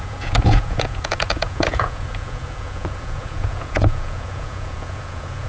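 Handling noise from a webcam being moved and tilted: a sharp knock about half a second in, a quick run of clicks and rattles between one and two seconds, and another knock at about four seconds, over a steady low hum.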